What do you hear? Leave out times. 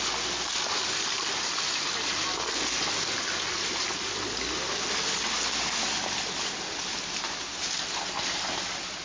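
A Land Rover Discovery creeping through mud and puddles.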